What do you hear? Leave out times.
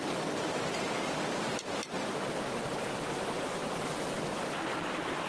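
Woodland stream rushing and splashing over rocks in a steady, loud wash of water noise that shifts slightly in tone a couple of times.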